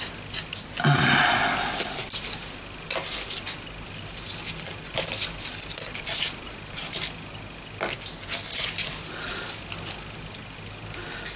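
Paper-craft handling: light rustles, taps and clicks as die-cut cardstock circles are picked up, handled and set down on a card panel, with a louder knock and rustle about half a second in.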